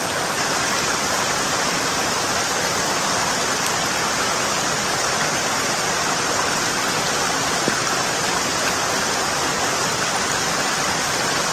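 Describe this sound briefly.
Steady, even rush of a flowing creek, mixed with rain falling.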